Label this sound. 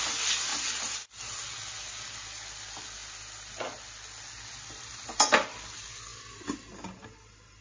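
frying pan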